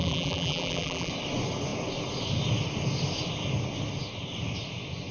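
Outdoor nature ambience: a low, uneven wind-like rumble with faint high chirps, fading out near the end. The last held note of a wind instrument dies away at the very start.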